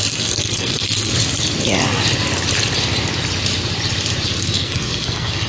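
Water poured by hand from a plastic scoop, splashing and pattering onto the leaves of a plant and the bare soil around it.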